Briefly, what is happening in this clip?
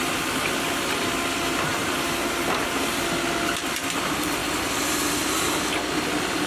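Mahindra Earthmaster SX90 backhoe loader's diesel engine running steadily while the backhoe arm digs, with a few brief knocks now and then.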